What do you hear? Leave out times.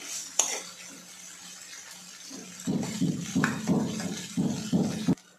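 Steel spoon scraping and clinking against a nonstick kadai as fried vegetables are stirred and scooped out.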